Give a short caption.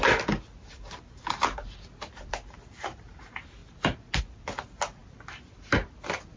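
A tarot deck being shuffled by hand.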